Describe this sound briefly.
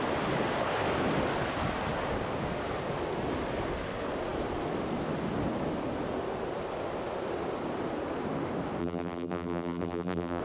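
Rushing whitewater of a rocky river rapid, a steady roar of water, with wind noise on the microphone.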